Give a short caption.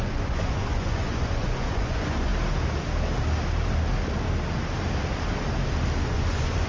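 Tour boat under way on open water: a steady low engine drone mixed with water noise and wind buffeting the microphone.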